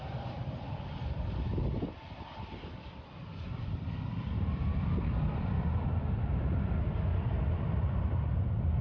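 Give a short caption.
Jet engines of an Icelandair Boeing 757 airliner on the runway, building power with a faint gliding whine.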